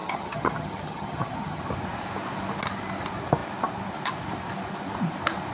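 Hands kneading a flour dough in a steel plate: irregular soft slaps and knocks as the dough is pushed and pressed against the metal, over a faint steady hum.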